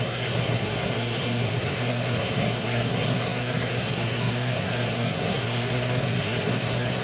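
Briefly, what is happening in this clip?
Turbocharged petrol car engine converted to run on diesel, idling steadily while it warms up after its first start. It lacks the usual diesel rumble.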